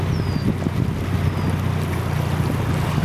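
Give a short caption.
Boat engine running with a steady low drone, with wind on the microphone.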